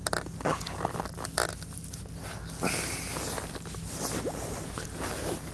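Footsteps and shuffling crunching on snow, with rustling of winter clothing: a run of irregular crunches and scrapes close to the microphone, thicker about two and a half seconds in.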